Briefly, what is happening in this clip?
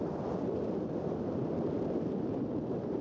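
Wind buffeting the camera microphone: a steady, rough low rushing noise with no engine note standing out.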